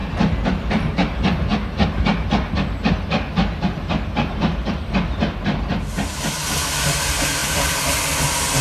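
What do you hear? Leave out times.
Steam locomotive.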